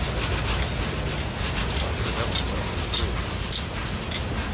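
Freight cars of a long CSX mixed freight train rolling past: a steady low rumble of steel wheels on rail. From about two seconds in, sharp wheel clicks come roughly every 0.6 seconds.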